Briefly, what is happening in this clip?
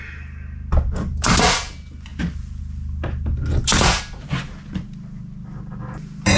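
Knocks, bumps and clicks of an interior door being set into its framed opening.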